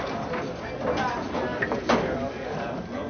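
Background chatter of a busy pool hall, with a few sharp clacks of billiard balls striking. The loudest clack comes about two seconds in.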